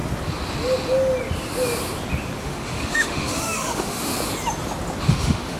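A dove cooing: a low, steady hooting note a little after half a second in, followed by a short second note. Small birds chirp briefly near the middle.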